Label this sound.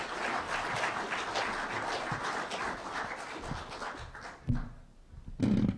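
applause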